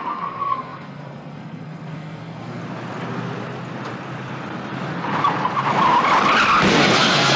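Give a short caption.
Car engines running with tyres squealing as cars skid through a chase.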